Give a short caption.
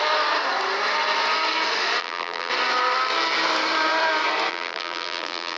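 Several autocross cars racing on a dirt track.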